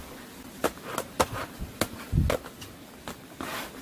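Hands handling clear plastic lidded salad containers: a run of light plastic clicks and taps, with a duller knock about two and a half seconds in as a container is set down or shifted.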